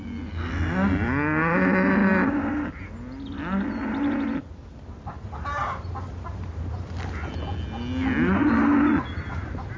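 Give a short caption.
Cattle mooing.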